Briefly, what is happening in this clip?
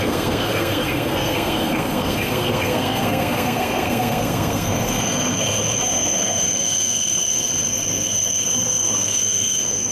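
Shinkansen train pulling out past the platform, its cars rumbling with rhythmic clicking over the rail joints.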